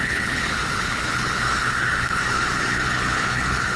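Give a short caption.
Steady hiss of rain and wet traffic at a street crossing, with scattered light ticks.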